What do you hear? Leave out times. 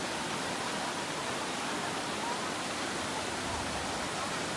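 Steady rush of flowing water, with faint distant voices.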